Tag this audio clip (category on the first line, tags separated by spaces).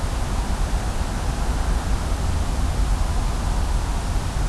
Soundscapes > Nature
soundscape raspberry-pi meadow field-recording alice-holt-forest nature phenological-recording natural-soundscape